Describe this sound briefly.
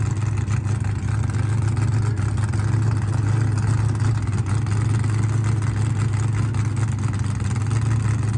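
Foxbody Mustang drag car's small-block V8 running loud and steady on the starting line.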